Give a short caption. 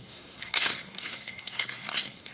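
Battery-powered plastic toy trains on plastic track, their gears and wheels clattering and rattling unevenly.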